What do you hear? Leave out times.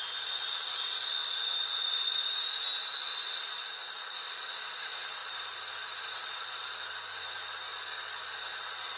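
Gas-turbine sound of a Union Pacific GTEL 8500 HP 'Big Blow' turbine, played by an ESU LokSound 5 decoder through the small speaker of an N scale model B unit.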